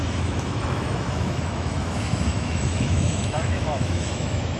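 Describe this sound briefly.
Honda CG 160 Start's air-cooled single-cylinder four-stroke engine idling steadily.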